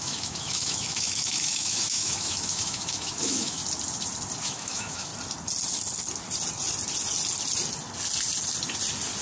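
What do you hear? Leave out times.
Water from a garden hose spraying and splashing onto a car, the hiss swelling and fading several times as the spray is moved about.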